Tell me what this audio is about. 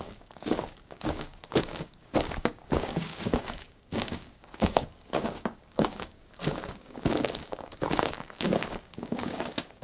Sound effects > Human sounds and actions
Warlking on dry bark crunch (woody gravel) XY 3
Subject : Hand held recording of me walking on some tree bark and dusty ground in a barn where we keep the wood. Date YMD : 2025 04 22 Location : Gergueil Indoor, inside a barn where we keep the wood. Hardware : Tascam FR-AV2 Rode NT5 XY mode. Weather : Processing : Trimmed and Normalized in Audacity.
Tascam, NT5, step, bark, woody-gravel, wood, Walking, indoors, foot, FR-AV2, Rode, barn, foot-steps, footsteps, XY, woody, walk